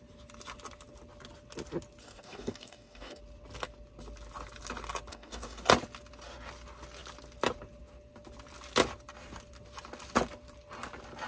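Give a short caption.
Plastic packaging being torn open and crinkled by hand: irregular rustles and crackles with a few louder snaps.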